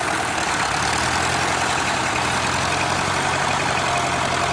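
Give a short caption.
Engine of a small vintage International tractor running steadily while pulling a mounted plough through the furrow.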